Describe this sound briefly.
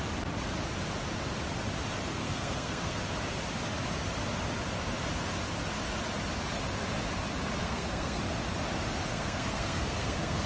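Water rushing down a steep concrete chute in heavy white-water flow: a loud, steady roar of falling and churning water that does not change.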